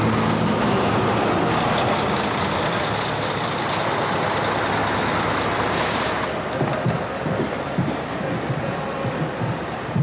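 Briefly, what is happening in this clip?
Coach-station ambience: bus engines running under a steady noise of traffic.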